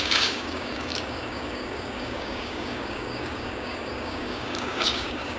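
Fingers brushing and pressing moss and potting soil on a bonsai pot: short scratchy rustles in the first half-second and again twice near the end. Under them runs a faint, steady chirring of insects.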